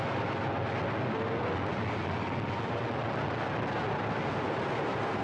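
Cobra CB radio giving out a steady rush of static through its speaker, its signal meter deflected by an incoming signal.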